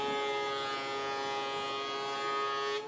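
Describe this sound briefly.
DeWalt benchtop thickness planer running with a steady high whine.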